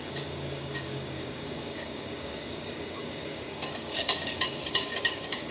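Metal spoon clinking against a glass mixing bowl while working chicken pieces in batter: a quick, irregular run of sharp, ringing clinks that starts about two-thirds of the way in.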